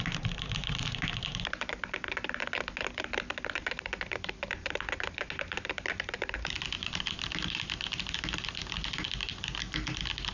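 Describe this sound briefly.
Fast touch-typing on custom mechanical keyboards with lubed switches: a dense, continuous run of keystroke clacks. The tone of the keystrokes changes a few times as one keyboard gives way to the next.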